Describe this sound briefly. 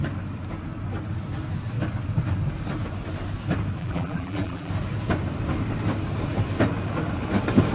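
Saddle-tank steam locomotive approaching and passing at low speed, growing steadily louder, with irregular clanks and clicks from its wheels and motion.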